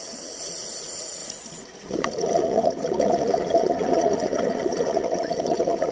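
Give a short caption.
Scuba breathing through a regulator heard underwater.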